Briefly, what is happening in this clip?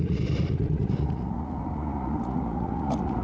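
Motorcycle engine under way with a few quick dips in pitch.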